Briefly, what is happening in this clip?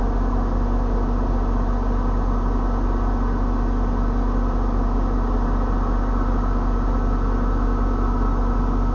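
Steady low engine hum with several steady tones under it, picked up by a dashcam microphone inside a parked vehicle beside a stopped commuter train.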